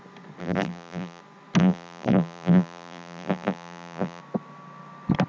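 Computer keyboard keys struck one at a time, about a dozen separate irregular clicks, over a faint steady electrical hum.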